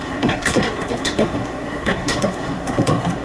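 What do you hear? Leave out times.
Screwdriver backing out a chassis mounting screw inside a wooden console cabinet: small clicks and scrapes of the driver and screw.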